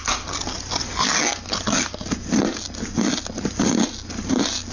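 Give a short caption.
Thick, snowy freezer frost crunching as it is scraped and broken up by hand, a rapid series of short crunches one after another.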